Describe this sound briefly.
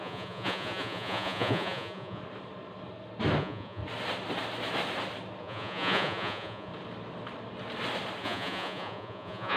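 Plastic bag crinkling and leafy greens rustling as vegetables are handled and wrapped, in irregular swishes.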